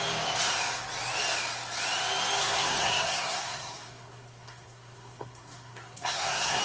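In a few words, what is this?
carving knife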